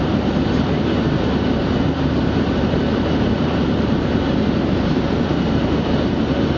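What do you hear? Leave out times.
Steady in-flight airliner cabin noise: the constant rush of engines and airflow over the fuselage, with a faint steady high whine on top.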